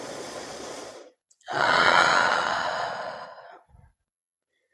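A woman breathing audibly: a quieter breath, then a longer, louder sigh that fades out.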